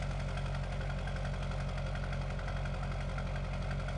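6.6L Duramax V8 diesel, swapped into a 1989 Chevrolet K1500 pickup, idling steadily through a straight-piped exhaust, heard at the tailpipe.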